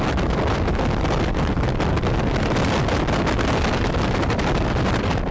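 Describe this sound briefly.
Heavy wind buffeting the on-board camera's microphone as the Kingda Ka roller coaster train rushes along at high speed, mixed with the rumble of the train on the track.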